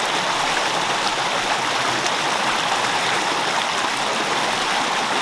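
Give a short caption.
Rocky mountain stream rushing over and between boulders in small white-water cascades, a steady unbroken rush of water.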